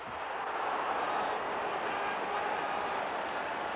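Football stadium crowd: a steady, even noise from the stands with no single shout or event standing out.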